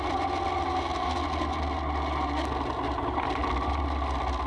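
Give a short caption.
Royal Enfield Himalayan's single-cylinder engine running at low road speed, its note rising and falling gently with the throttle, over road and wind noise.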